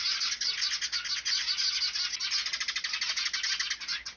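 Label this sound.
sparrow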